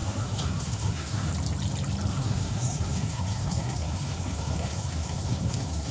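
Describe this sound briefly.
Water trickling and splashing steadily down a small artificial rock waterfall of concrete and wooden steps into a shallow concrete basin, over a steady low rumble.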